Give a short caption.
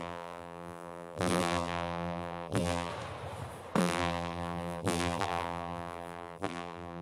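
Daytime fireworks.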